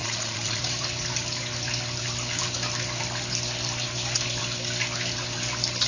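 Water trickling and splashing steadily from the PVC pipe outlets of a backyard aquaponics system into the pond, over the steady low hum of the running water pump.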